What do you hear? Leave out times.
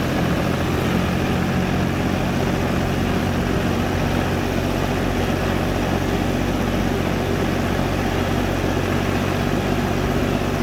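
UTB 445 tractor's diesel engine running steadily at a constant speed.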